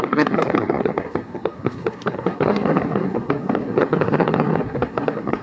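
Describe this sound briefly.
Daytime aerial fireworks bursting in a dense, continuous barrage of rapid bangs and crackling reports.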